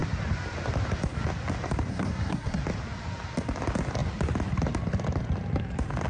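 Aerial fireworks shells bursting in quick succession: a dense, irregular string of sharp bangs, several a second, over a steady low rumble.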